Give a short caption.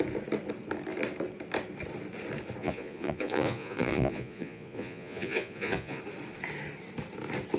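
Hands working open a small cardboard shipping box: scattered scrapes, taps and crinkles of cardboard and packaging.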